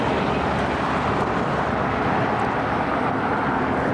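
A police motorcycle riding away, its engine hum fading out right at the start, leaving a steady, even roar of outdoor noise.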